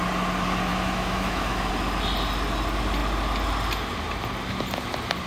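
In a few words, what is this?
diesel train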